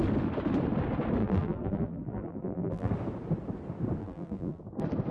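Thunder rolling and crackling loudly, with a deep rumble. A sharp new crack comes about three seconds in and another near the end.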